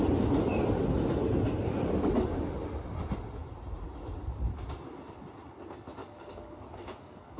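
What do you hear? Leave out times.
Keikyu electric train pulling out of the station along the platform.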